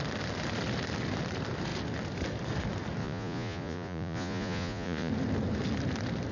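Rain falling on a tent's fabric, heard from inside the tent: a steady hiss with scattered ticks of single drops.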